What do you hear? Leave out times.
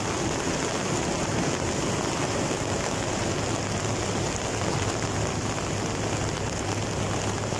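Steady, even hiss of rain and rough surf washing onto a beach, with no separate wave crashes standing out.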